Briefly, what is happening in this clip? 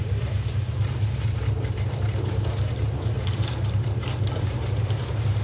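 Single-cylinder diesel engine of a công nông running steadily with an even chugging throb, with scattered knocks and scrapes over it.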